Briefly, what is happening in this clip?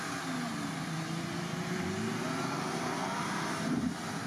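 Nissan Patrol Y61 engine revving up and down repeatedly as the 4x4 churns through deep mud and water.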